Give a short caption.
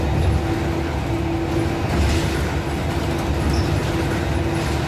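Irisbus Crealis Neo 12 city bus under way, heard from inside the passenger cabin: a steady engine and road rumble with whining tones that slowly rise and fall with speed, and scattered clicks and rattles.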